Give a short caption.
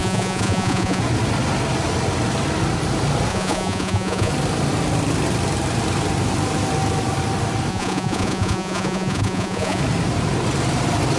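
Several go-kart engines running as the karts circle a slick track, a steady drone.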